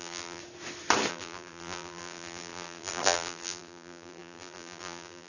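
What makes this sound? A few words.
food handling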